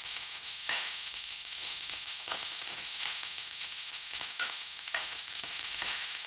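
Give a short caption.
Grated coconut and spices sizzling in hot coconut oil in an aluminium frying pan, with a metal spoon scraping and tapping against the pan as they are stirred.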